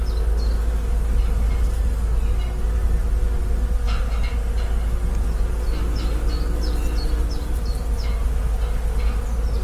Field off Barric Lane, Eye, Suffolk, UK - crab apple tree in blossom with bees
a crab apple tree an isolated remnant of what once must have been a rich, diverse hedgerow, pruned hard into an odd L-shape against the chain link fence of the Research Station. This warm sunny day in April it is densely covered in thick pale pink blossom and swarming with bees of every shape and size; a stark and curious contrast with the silent monocrop that it sits adjacent to. Wren and Chiffchaff. Rusty, abandoned sugarbeet harvester shaken by the wind. The all pervasive background hum of the Research Station.
England, United Kingdom, 21 April 2022